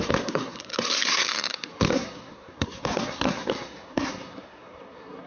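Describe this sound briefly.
Fireworks display.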